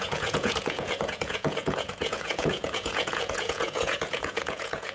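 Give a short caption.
A wooden spoon beating creamed butter, sugar and egg in a glass mixing bowl.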